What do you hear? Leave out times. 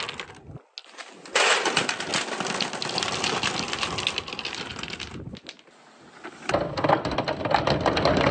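Many balls rolling and clattering down long chutes, knocking against each other and the chute walls in a dense rattle.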